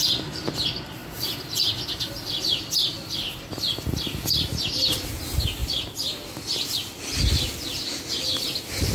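Small birds chirping continuously in short, high, falling chirps, several a second, with a few dull bumps about halfway through and near the end.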